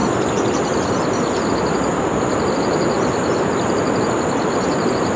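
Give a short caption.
Outdoor ambience.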